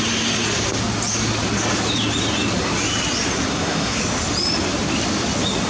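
Small birds chirping in short, scattered calls over a steady low hum of outdoor background noise, with a single sharp click about half a second in.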